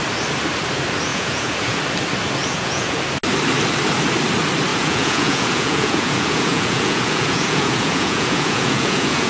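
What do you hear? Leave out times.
Steady forest ambience.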